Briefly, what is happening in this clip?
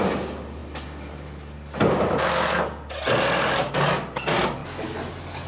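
Cordless impact driver running in repeated bursts.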